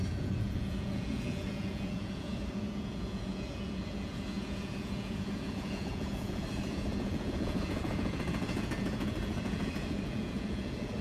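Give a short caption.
Freight train of double-stack container well cars rolling steadily past: a continuous rumble of steel wheels on the rails, with a low steady hum underneath.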